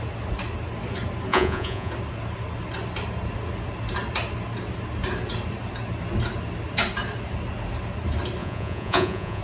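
Scattered sharp metallic clicks and knocks from hands and tools working on a fan motor and its mounting, over a steady low hum. The loudest knocks come about a second in, around three-quarters of the way through, and near the end.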